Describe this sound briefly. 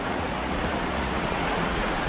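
Sea surf breaking and washing over shallow sand, a steady, loud rush of waves.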